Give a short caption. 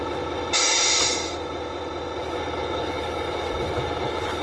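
Sound module of a Tamiya Scania 770S 6x4 RC truck playing a steady V8 engine idle through its speaker.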